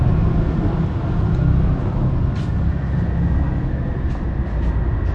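Steady low rumble of urban outdoor background noise, with a few faint clicks scattered through it.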